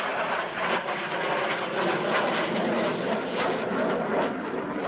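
Eurofighter Typhoon's twin EJ200 turbofan engines passing overhead: a loud, steady rushing jet noise, with sharp crackling from about two seconds in.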